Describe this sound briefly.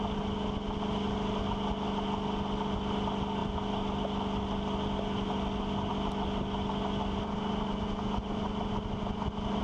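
A 1976 Ford F350's 460 big-block V8 running through Hedman headers, dual 2-1/2-inch pipes and Thrush Welded mufflers, pulling away and accelerating.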